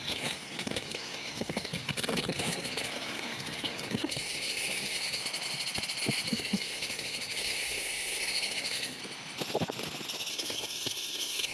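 Steady high-pitched insect chorus in tropical forest, swelling louder for a few seconds mid-way. Over it come scattered knocks, clicks and rustles from split wooden planks and logs being handled and set down.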